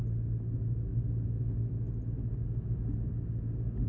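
A steady low rumble and hum, unchanging, with no speech.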